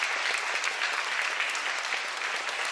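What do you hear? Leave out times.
Congregation applauding: a dense, steady clapping of many hands.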